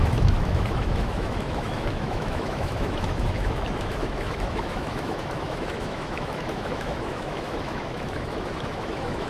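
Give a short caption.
Ocean surf breaking on a rocky shore: a steady wash of water noise.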